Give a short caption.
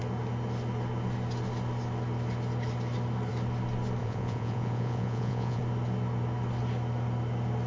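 Steady low electrical hum, with scattered small clicks and a few soft knocks as handheld radios and cables are handled in a hard plastic case.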